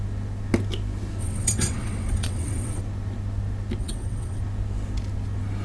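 Small metal hand tools clinking and tapping against a circuit board and the workbench during soldering: a few light ticks and one louder, ringing metallic clink about one and a half seconds in, over a steady low hum.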